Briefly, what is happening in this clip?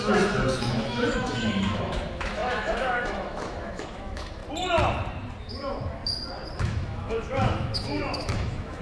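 Basketball game sounds in a gym: a ball bouncing on the hardwood floor, sneakers squeaking, and players and coaches calling out, all with the echo of a large hall.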